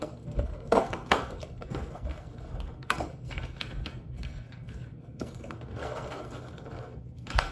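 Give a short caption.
Crinkling and rustling of a crostini cracker package being handled and opened, with scattered sharp clicks and taps.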